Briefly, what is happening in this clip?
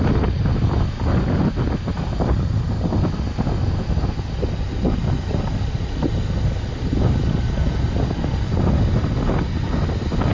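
Wind buffeting the microphone of a motorcycle at road speed, a steady gusty rush with the bike's engine and tyre noise underneath.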